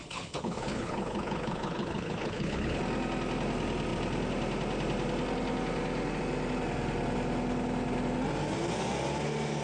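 An engine starts up and runs steadily, its pitch rising near the end.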